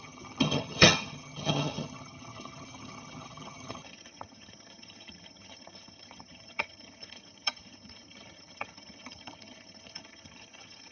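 A pot of oxtail stew simmering in a thick black-bean sauce. Its glass lid is lifted off with a couple of loud knocks about half a second in. Then a wooden spoon stirs the bubbling sauce, with a few sharp clicks against the pot.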